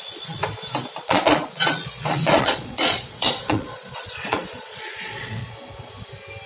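Metal spoon scraping and clattering against a metal kadai as rolled oats are stirred while dry-roasting, in a run of quick strokes, loudest about halfway through, that stops after about four and a half seconds.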